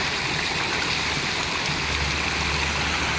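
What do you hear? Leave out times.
Water flowing steadily over a bamboo-slat fish trap, a constant even rush.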